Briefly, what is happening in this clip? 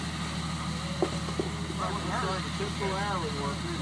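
Off-road vehicle engine idling steadily.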